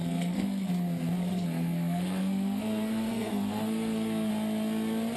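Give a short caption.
Saab rallycross car engine, fitted with individual throttle bodies, heard from inside the caged cabin under hard racing. The engine note climbs and falls over and over, with several sudden drops in pitch where the revs come off.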